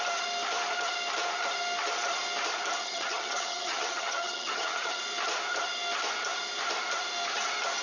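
Hydraulic forging press running with a steady whine, squeezing a hot wrought-iron billet between its dies, with frequent sharp clicks over the whine.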